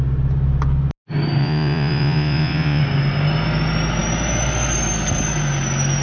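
Four-wheel-drive vehicle engine running steadily at low revs, with a thin high whine above it that slowly rises. The sound drops out for a moment about a second in, then carries on.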